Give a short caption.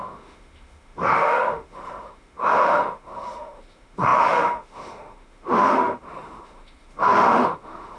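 A man breathing hard through a set of dumbbell rows.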